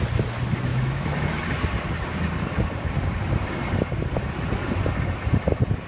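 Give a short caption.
Wind blowing across the microphone, a steady low rumble.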